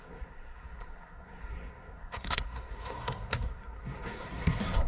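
Small clicks and rattles of tools and cable connectors being handled and set down, then the car's driver's door latch clicking open sharply near the end, the loudest sound.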